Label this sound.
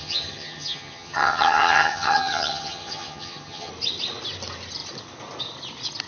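rooster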